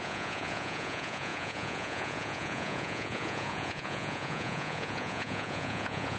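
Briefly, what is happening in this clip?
Hailstorm: small white hailstones and heavy rain falling steadily on wet pavement and parked motorbikes, a dense, even hiss with no let-up.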